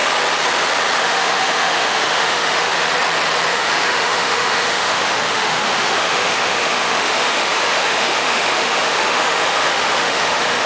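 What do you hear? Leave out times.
Extra 230 aerobatic monoplane in flight, heard from inside the cockpit: its four-cylinder Lycoming engine and propeller give a steady drone under loud rushing airflow noise.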